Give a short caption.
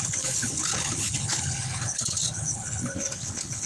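Insects chirping steadily in a high, evenly pulsing trill, over a low steady rumble, with a few light knocks now and then.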